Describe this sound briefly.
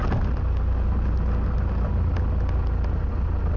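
Steady drone of a Cessna 150's four-cylinder Continental O-200 engine and propeller, heard from inside the cockpit, as the airplane lands and rolls out.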